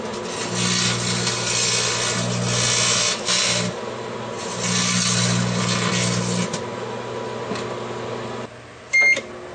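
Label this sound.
microwave oven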